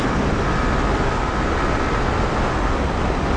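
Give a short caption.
Yamaha R15 V3's 155 cc single-cylinder engine running at highway speed and picking up speed, its faint note buried under heavy wind rush on the microphone.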